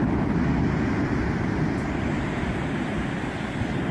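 Surf breaking and washing up a sandy beach, a steady, unbroken wash of waves.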